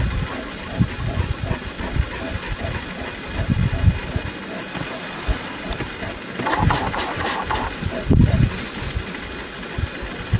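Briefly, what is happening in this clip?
Outdoor bush ambience: irregular low rumbles of wind buffeting the microphone over a faint, steady high-pitched insect drone.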